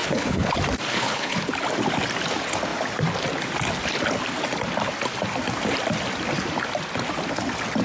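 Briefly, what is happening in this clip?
Sea water splashing and lapping around a plastic sit-on-top kayak as it is paddled, with small waves washing against nearby rocks. Many short, irregular splashes sit over a steady wash of water.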